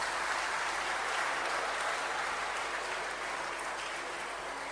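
Audience and players applauding, a steady clapping that eases off slightly toward the end.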